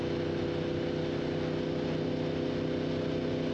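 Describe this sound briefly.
Yamaha R1M's crossplane four-cylinder engine running through an Akrapovic exhaust at steady revs.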